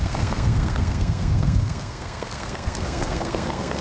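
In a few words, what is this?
rain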